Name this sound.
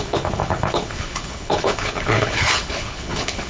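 hand handling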